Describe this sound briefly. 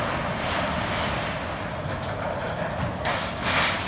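Caterpillar hydraulic excavator running at a demolition site, with irregular metallic clanks and crashes as its grapple handles and drops scrap sheet metal into a steel roll-off container.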